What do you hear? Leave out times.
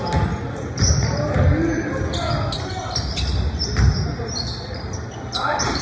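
Live basketball game in a gym: a basketball bouncing on a hardwood court in frequent knocks, with players' and spectators' voices calling out, all echoing in the large hall.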